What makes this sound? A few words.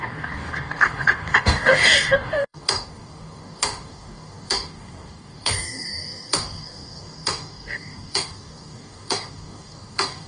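metronome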